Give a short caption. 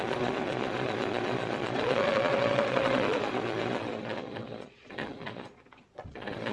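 Domestic sewing machine sewing a straight-stitch seam.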